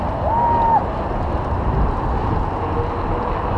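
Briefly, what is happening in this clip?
Wind buffeting a handlebar-mounted action camera and bicycle tyres rolling on asphalt on a downhill ride, a steady low rumble.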